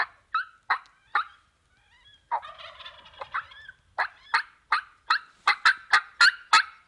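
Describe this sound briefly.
Merriam's wild turkeys calling.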